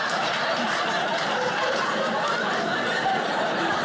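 Theatre audience laughing together, a steady wash of many people chuckling at once.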